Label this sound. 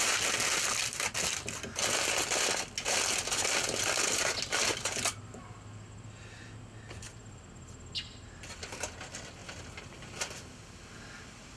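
aluminum foil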